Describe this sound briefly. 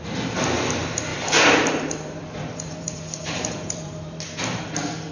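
Room clatter: scattered light clinks and knocks and a few short swishing swells over a steady low hum.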